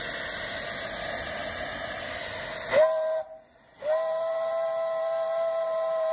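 Old three-chime steam whistle on a fire-tube boiler blowing: a strong rush of steam hiss first, then a short blast and a longer blast of about two and a half seconds, several tones sounding together as one chord, with steam hissing on after.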